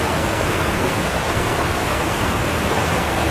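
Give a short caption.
Waterfall: falling water rushing in a steady, loud, unbroken roar.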